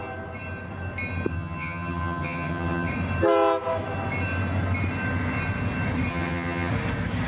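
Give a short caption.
Union Pacific diesel locomotive's multi-chime air horn sounding a grade-crossing sequence.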